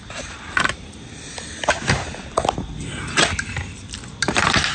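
Slotted metal serving spoon scraping and clinking against an aluminium foil pan: a few separate sharp clicks and scrapes, then a quicker run of them near the end.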